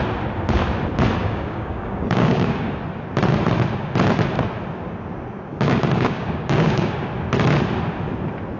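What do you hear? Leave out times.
Daylight fireworks display.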